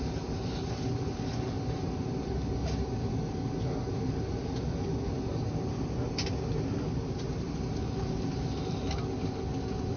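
Boeing 717-200's tail-mounted Rolls-Royce BR715 turbofan running steadily on the ground, heard inside the cabin from a window seat right beside the engine: a constant low rumble with a thin high whine over it.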